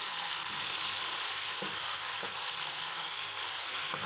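Freshly added raw chicken pieces frying in hot oil in a metal karahi: a steady sizzling hiss. A wooden spatula stirs them, scraping the pan a few times.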